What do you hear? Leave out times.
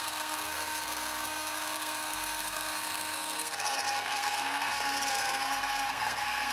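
Countertop blender running steadily while oil is drizzled in to emulsify mayonnaise.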